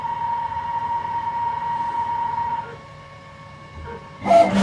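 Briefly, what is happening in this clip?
CNC router axis motors driving the head in jog moves.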